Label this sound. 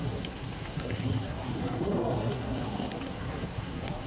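thunder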